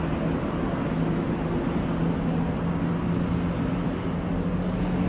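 Steady low engine drone with a hum that steps up slightly in pitch in the second half.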